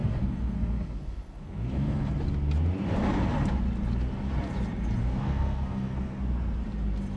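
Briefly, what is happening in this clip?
Ford Ranger 4x4 pickup's engine revved in repeated surges as the throttle is pumped, heard from inside the cab; the wheels are spinning without grip in mud, so the truck is stuck.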